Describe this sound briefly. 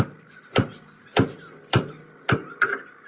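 Kitchen knife chopping through a bamboo shoot onto a plastic cutting board.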